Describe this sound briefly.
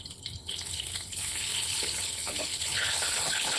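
A green chilli sizzling and crackling in hot oil in a kadhai.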